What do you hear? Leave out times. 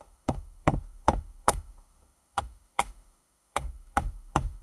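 Wood chisel struck with a wooden mallet, chopping out a notch in a pole.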